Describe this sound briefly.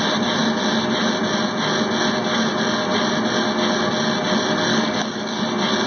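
Laser engraving machine running as it etches a glass plate, its head sweeping back and forth. Steady mechanical whir throughout.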